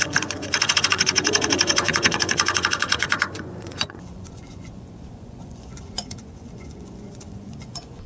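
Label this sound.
ratchet wrench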